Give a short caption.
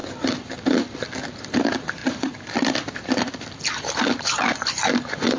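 A person biting and chewing hard clear ice from a long ice stick: a dense, irregular run of sharp crunches and cracks as the ice breaks between the teeth.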